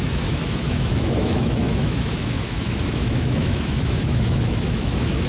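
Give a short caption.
Heavy rain hissing steadily under a low, continuous rumble of thunder that swells and fades, without a sharp clap.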